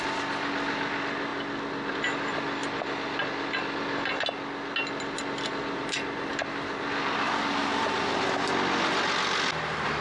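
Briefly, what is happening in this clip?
Ford 8830 tractor's six-cylinder turbo diesel working under load, pulling a tine cultivator deep through the soil.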